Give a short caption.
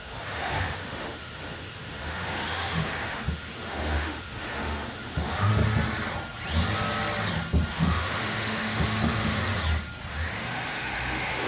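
Mitsubishi RV-12SL six-axis industrial robot cycling through its moves at 70% speed.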